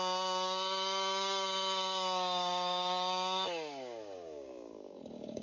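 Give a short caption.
Echo two-stroke chainsaw with .325 chain cutting through a log at full throttle with a steady high note.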